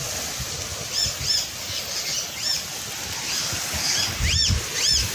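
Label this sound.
bird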